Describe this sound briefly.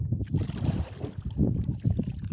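Choppy water slapping against the hull of a small wooden boat, with wind buffeting the microphone and a scatter of short knocks from the boat.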